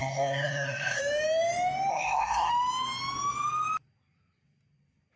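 Fire engine siren on a fire service command support unit wailing: one slow sweep that falls in pitch for about a second, then rises again for about three seconds, over a low hum. It cuts off suddenly about three and a half seconds in.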